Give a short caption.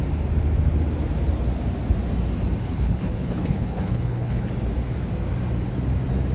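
Low, steady rumble of harbour boat engines, the tug and a small workboat running across the water.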